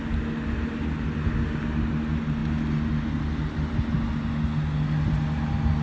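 Steady low mechanical hum, engine-like, over a constant outdoor background hiss.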